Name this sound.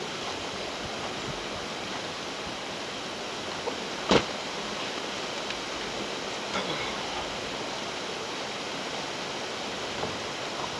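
digging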